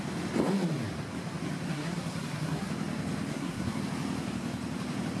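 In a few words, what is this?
motorcycle engine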